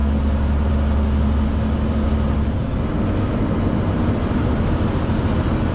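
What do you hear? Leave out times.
Kenworth truck's diesel engine running on a climb, heard from inside the cab as a steady low drone over road noise.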